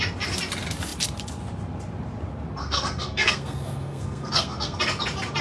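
English bulldog vocalizing in a run of short, broken calls.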